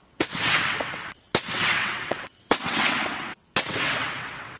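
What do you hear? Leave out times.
Suppressed 7mm-08 bolt-action rifle (Ruger American Gen 2) firing.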